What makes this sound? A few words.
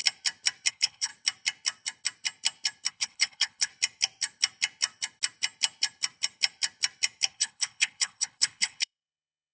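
ticking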